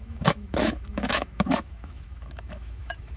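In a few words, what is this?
spoon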